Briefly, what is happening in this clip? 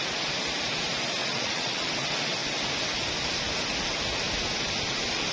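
Heavy rain falling steadily on trees and foliage, a dense, even hiss that doesn't let up.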